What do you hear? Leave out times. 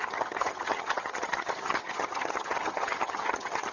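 A crowd applauding, many people clapping steadily without a break.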